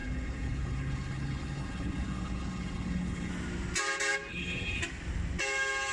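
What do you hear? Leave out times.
Diesel engines of large tractors running as they drive past one after another, with horn blasts over them.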